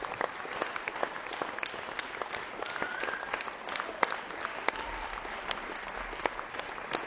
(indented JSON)
{
  "title": "bonn, frongasse, theaterimballsaal, bühnenmusik killer loop - bonn, frongasse, theaterimballsaal, schlussapplaus",
  "description": "soundmap nrw - social ambiences - sound in public spaces - in & outdoor nearfield recordings",
  "latitude": "50.73",
  "longitude": "7.07",
  "altitude": "68",
  "timezone": "GMT+1"
}